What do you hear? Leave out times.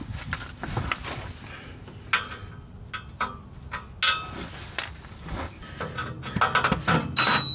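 Cordless drill driving a step drill bit through a metal exhaust pipe, enlarging the hole for an O2 sensor bung. After some quieter scraping and clicks.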